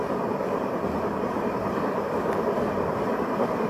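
Steady low background noise, an even rushing hiss with no distinct events.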